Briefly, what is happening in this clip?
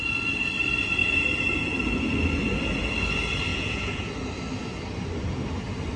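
Class 717 electric multiple unit running along the platform: wheels rumbling on the rails.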